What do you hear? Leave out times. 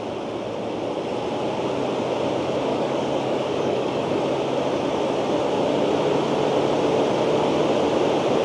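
Electric radiator cooling fan off a Dodge Hellcat Redeye, run from a PWM signal generator at 100 Hz, spinning and pushing a steady rush of air with a faint hum.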